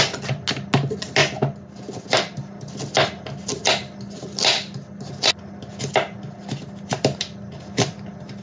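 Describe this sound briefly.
Chef's knife chopping onion, potato and carrot on a plastic cutting board.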